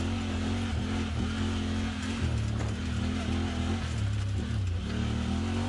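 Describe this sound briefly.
Honda Talon X's 999 cc parallel-twin engine through an aftermarket Evo Performance exhaust, running under way with the throttle opening and closing.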